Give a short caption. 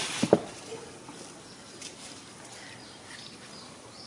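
A plastic bottle knocked and rattled against concrete.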